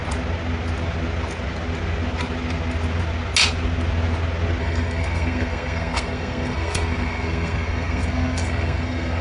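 Small metal clicks and taps from handling a foil-impressioning lock tool and its foil strip, with one sharp click about three and a half seconds in, over a steady low hum.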